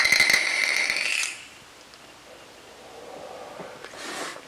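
Box-mod e-cigarette coil firing during a draw: dense crackling and popping with a thin ringing whine as the e-liquid vaporises, stopping after about a second and a half. About three seconds in comes a soft breathy exhale of the vapour.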